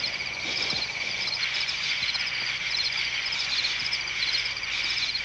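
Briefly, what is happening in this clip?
Night chorus of frogs and insects: a steady high trill under rapid repeated chirps.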